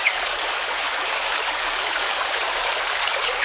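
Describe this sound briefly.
Mountain stream running over rocks in small cascades, a steady rush of water.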